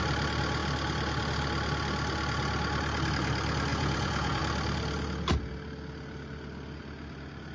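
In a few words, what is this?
excavator engine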